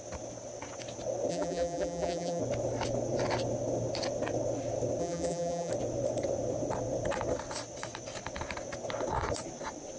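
Metal tweezers scraping and tapping pressed eyeshadow out of a makeup palette's pans and poking it into glitter slime: light scratchy clicks and scrapes, with one sharper knock near the end.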